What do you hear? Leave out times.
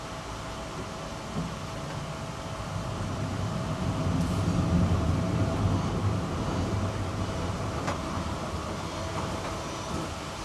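Tram running along its track.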